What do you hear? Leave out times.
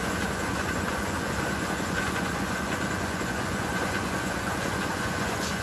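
An engine running steadily nearby, with a low rumble and a constant high hum.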